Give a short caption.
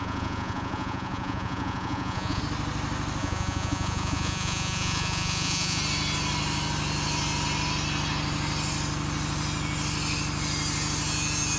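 A steady low mechanical hum, like an engine running, throughout.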